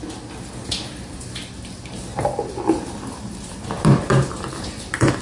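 Thick strawberry-banana smoothie poured from a blender jug into a glass mug: faint soft pouring, with a few light knocks, the loudest about four seconds in.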